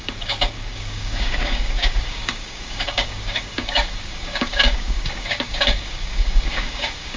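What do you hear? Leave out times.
Irregular light clicks and taps from hands working the recoil pull-start assembly of a Suzuki 2.5 HP outboard while a new starter cord is fitted, over a low steady hum.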